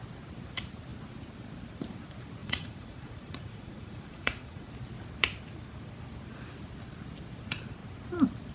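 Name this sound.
craft tool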